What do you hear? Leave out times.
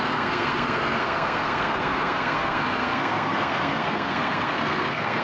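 Fire engine running steadily.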